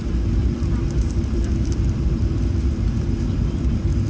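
Steady low rumble inside the cabin of a Boeing 737-700, with a steady hum from its CFM56-7B engines.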